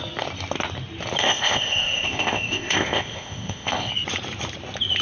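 Metal slotted spoon clinking against aluminium cookware as freshly fried sweet-potato langchas are tipped from it into a bowl of sugar syrup: about five sharp clinks, some with a short ringing after them.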